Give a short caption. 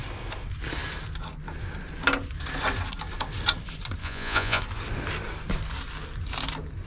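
Crinkling and rustling with scattered small clicks from hands working on truck wiring and a connector, over a steady low hum.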